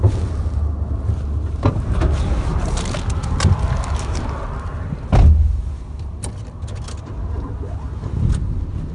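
Knocks and shuffling as someone climbs into the driver's seat of an SUV, with the driver's door slammed shut about five and a half seconds in, the loudest sound, over a steady low rumble.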